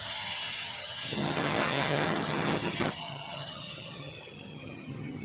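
Electric miter saw cutting through an aluminum window-frame profile. The motor whine turns into a loud, harsh cut from about one to three seconds in, then the blade winds down with a falling whine.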